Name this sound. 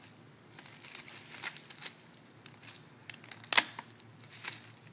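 packing tape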